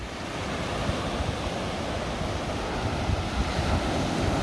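Small waves breaking and washing up a sandy beach in a steady surf wash, with wind rumbling on the microphone.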